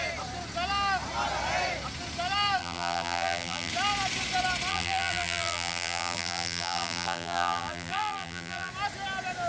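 A group of men shouting slogans together in raised voices, phrase after phrase, with road traffic running underneath.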